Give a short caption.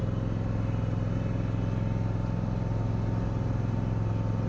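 John Deere X300R lawn tractor engine running at a steady speed.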